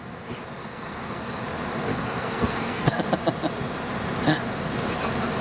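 Steady rushing noise inside the cab of a Sinotruk Howo NX truck from its running diesel engine and air conditioning, growing gradually louder, with a few light clicks about three seconds in as the gear lever is worked into first gear.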